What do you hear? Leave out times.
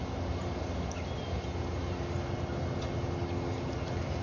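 Outdoor bird sounds: short high chirps scattered throughout over a steady low rumble.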